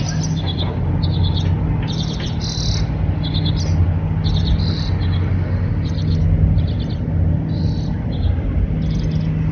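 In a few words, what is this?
bird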